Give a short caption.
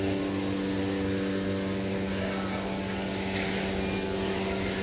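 Flatbed CNC knife cutting machine running with a steady hum made of several held tones.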